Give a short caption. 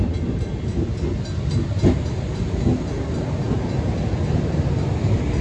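A train approaching and running past.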